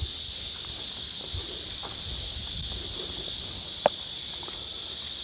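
Steady high-pitched drone of summer insects, with a single light click about four seconds in as a putter taps a golf ball.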